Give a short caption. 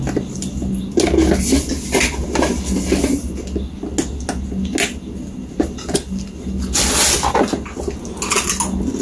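Handling noise from fitting a metal tube clamp onto plastic tubing inside a coffee maker's plastic housing: scattered sharp clicks and taps of tool, clamp and plastic.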